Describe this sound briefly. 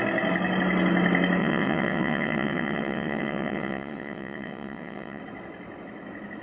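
Motorboat engine running at speed, a steady pitched drone.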